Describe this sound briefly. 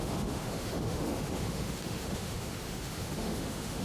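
Steady rain with rolling thunder.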